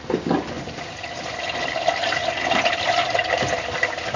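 Engine oil pouring in a steady stream out of the drain hole of a 2016 Subaru WRX's oil pan into a drain pan, as the drain bolt comes free. The pour builds about a second in and then holds steady.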